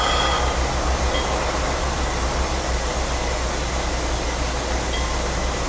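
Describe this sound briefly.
A man breathing quietly while holding back a cough reflex.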